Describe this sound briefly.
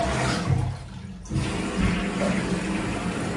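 Toilet flushing.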